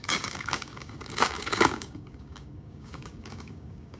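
Foil trading-card pack wrapper being torn open and crinkled, loud for about two seconds, then dying down to faint rustling and light ticks as the cards are handled.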